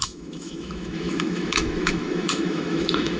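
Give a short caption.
Light metal clicks and taps of a Beretta Model 1917 pistol being handled and field-stripped, about half a dozen spread through, over a faint steady hum.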